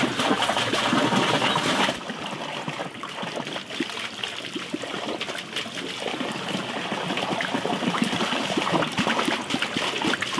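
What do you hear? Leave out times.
Water running from a tap and splashing over napa cabbage leaves into a basin of water as the leaves are rinsed and wrung out.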